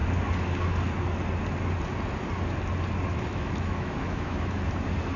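Steady low rumble of a freight train's last double-stack container well cars rolling away on the rails, fading slowly.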